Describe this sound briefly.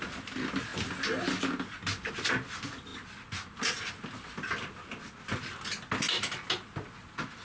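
Irregular knocks, clicks and rustling of bags and gear being handled during packing.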